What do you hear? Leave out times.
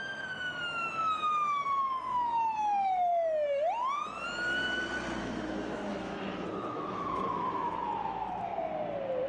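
Fire truck siren in a slow wail: each cycle climbs quickly.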